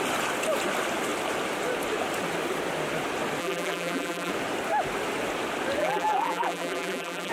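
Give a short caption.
Steady rush of fast-flowing, muddy floodwater in a stream.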